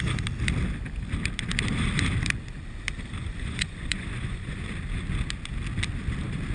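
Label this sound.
wind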